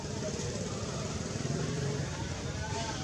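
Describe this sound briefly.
Outdoor background: a steady low rumble with faint, indistinct distant voices.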